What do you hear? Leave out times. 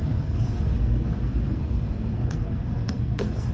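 A steady low rumble, with a few light clicks and taps of toy pieces being handled.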